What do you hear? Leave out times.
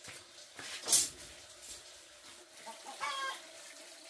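Chickens clucking over and over.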